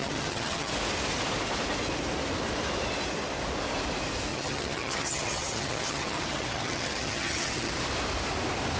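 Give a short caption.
A freight train of tall enclosed autorack cars rolling past at close range: a steady rumble of steel wheels on rail, with irregular clacks as the wheels pass.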